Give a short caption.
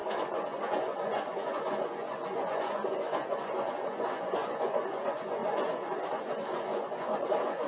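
Upright cycle ergometer whirring steadily as it is pedalled at an even 100-watt warm-up load.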